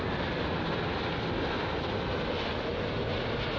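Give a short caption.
Boeing 747 (VC-25A) on low landing approach: the steady rush of its four turbofan engines.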